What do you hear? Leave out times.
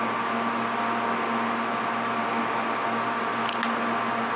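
Steady electrical hum and hiss.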